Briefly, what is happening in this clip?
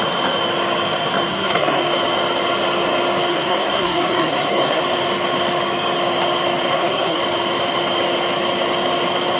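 Miyako electric hand mixer running steadily at one even pitch, its beaters whisking cake batter in a stainless steel bowl.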